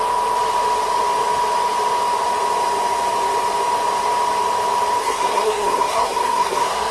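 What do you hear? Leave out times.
Hair dryer blowing hot air steadily, with a constant high motor whine over the rush of air. It is warming a smartphone's glass back to soften the adhesive before the panel is pried off.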